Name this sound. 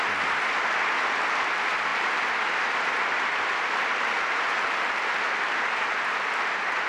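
audience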